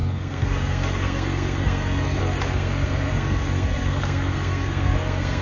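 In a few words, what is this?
crane engine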